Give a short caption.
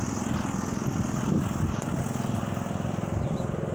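An engine running steadily, a low, even rumble.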